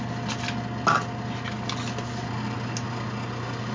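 Steady low electrical hum of an induction hob heating a pot, with one short click about a second in.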